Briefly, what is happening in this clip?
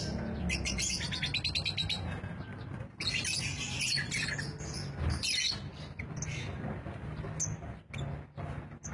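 Lovebirds chirping in sharp, high-pitched bursts.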